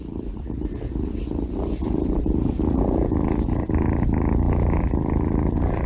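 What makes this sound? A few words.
cat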